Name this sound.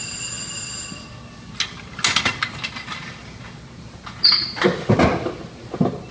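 handling noise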